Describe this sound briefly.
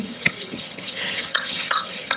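A toddler imitating a horse's neigh: a high cry that slides down in pitch and breaks into a short shaky warble.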